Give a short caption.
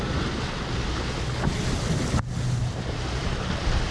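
Wind buffeting the microphone over a motorboat's steady low engine drone and rushing water as the boat moves.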